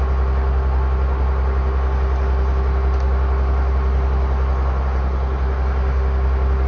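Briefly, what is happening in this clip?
Fishing boat's engine running steadily: an unchanging low drone with a steady hum over it.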